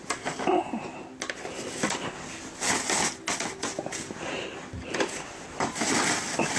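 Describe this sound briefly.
Irregular crinkling and rustling of a plastic shopping bag, mixed with many small clicks and knocks of things being handled.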